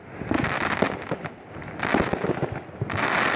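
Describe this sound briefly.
Aerial fireworks going off.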